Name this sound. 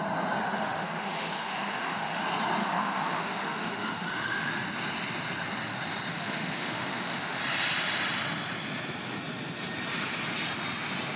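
jet airliner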